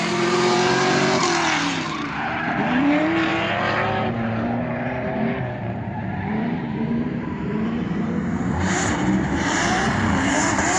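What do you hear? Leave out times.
Drift cars' engines revving hard, the pitch climbing and dropping again and again as the cars slide through the course, with tyres squealing and skidding.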